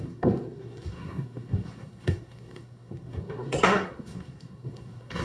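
A few scattered wooden knocks and clatters, the loudest about three and a half seconds in. They come from performers moving about and handling props on a wooden stage floor.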